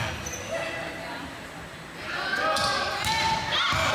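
Volleyball being played in a gym: the ball is struck with a dull thud just after the start, then twice more near the end, in a rally. Players' voices and calls come between the hits, with the echo of a large hall.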